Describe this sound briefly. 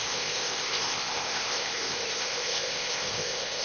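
Horizontal band sawmill running, its thin steel band blade cutting lengthwise through a squared hardwood beam: a steady, hissing saw noise over the hum of the drive motors.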